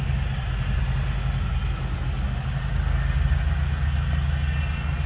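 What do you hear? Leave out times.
Steady low outdoor rumble, like distant traffic or wind on the microphone.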